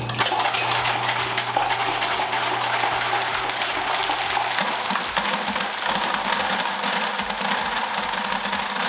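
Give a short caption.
Motorised marble lift running with a load of marbles, a dense clatter of glass marbles rattling through it over a steady motor hum.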